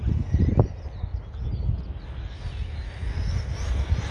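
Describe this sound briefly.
A low rumble.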